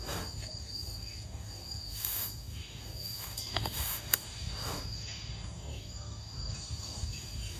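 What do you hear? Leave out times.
Steady high-pitched insect drone, like cicadas or crickets, over a low constant rumble, with a few brief clicks.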